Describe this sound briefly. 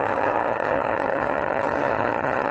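Shortwave receiver tuned to CB channel 38 (27.385 MHz) in lower-sideband mode, its speaker putting out a steady rush of static and band noise.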